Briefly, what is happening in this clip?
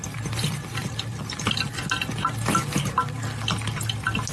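Water trickling and dripping in a small home aquarium: many small irregular splashes and drips over a low steady hum.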